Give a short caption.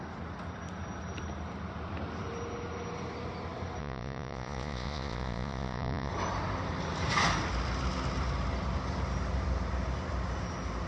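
Steady low rumble and hum of a freight train standing with its diesel locomotives idling.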